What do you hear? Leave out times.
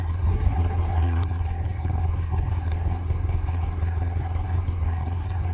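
Side-by-side UTV engines running at low trail speed.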